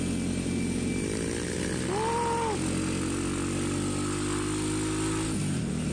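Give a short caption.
Small motorcycle engine running under way, heard from the rider's seat with wind and road noise; its pitch glides up and down.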